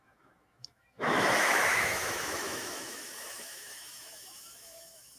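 A long breathy exhale or sigh close to the microphone: a soft hiss with no pitch that comes in suddenly and fades away over about four seconds, after a faint click.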